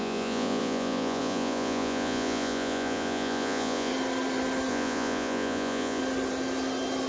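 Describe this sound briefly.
Portland 12-amp corded electric 3-in-1 blower vacuum mulcher running in blower mode: a steady motor whine over rushing air.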